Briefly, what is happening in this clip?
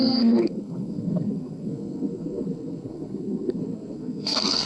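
Necrophonic sound-bank audio played in reverse: a continuous jumble of chopped, garbled voice-like fragments.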